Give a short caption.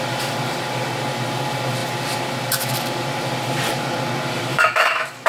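Steady hum with a few light clicks.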